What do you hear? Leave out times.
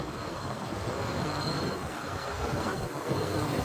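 Dead silence.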